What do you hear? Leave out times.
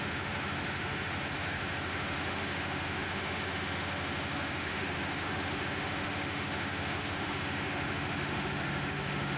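Band sawmill running and sawing a teak log.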